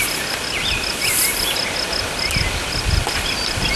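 Outdoor field ambience: an insect trilling steadily in a fast, even pulse, with repeated short chirping calls from a bird. A couple of faint clicks fall about two and a half and three and a quarter seconds in.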